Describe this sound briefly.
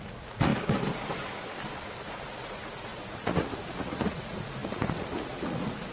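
Thunderstorm: steady heavy rain with repeated sharp thunder cracks and deep rolling rumbles.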